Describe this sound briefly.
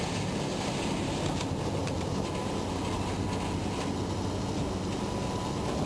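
Heavy scrapyard machinery running while it tears apart a truck's steel body: a steady low engine drone under metal creaking and clattering.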